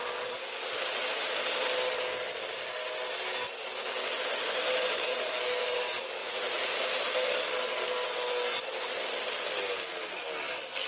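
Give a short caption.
Angle grinder with a sanding disc grinding the steel knife blade.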